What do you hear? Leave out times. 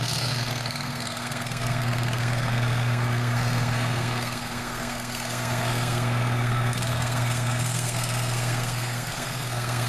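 Wood lathe turning a cast epoxy-resin and sprinkle disc: a steady motor hum under the scraping of a turning tool cutting the resin, with occasional clicks.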